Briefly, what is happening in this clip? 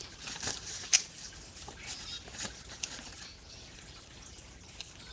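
Scissors and paper being handled.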